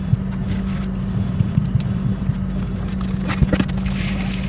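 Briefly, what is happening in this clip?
Black slotted plastic spatula scraping and tapping against a nonstick frying pan while a stuffed flatbread is turned, giving several sharp clicks and a few short scrapes.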